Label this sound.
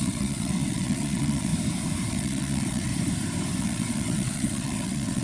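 room tone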